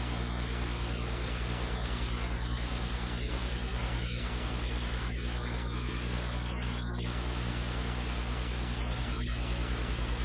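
Steady electrical hiss and static with a low mains hum. No other sound stands out above it.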